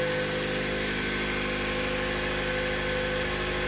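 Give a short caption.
2012 Mazda 3's four-cylinder engine cold-started by remote start: a few clicks.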